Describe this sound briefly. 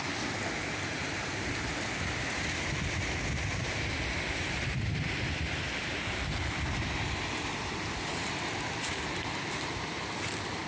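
The Luzaide river rushing steadily.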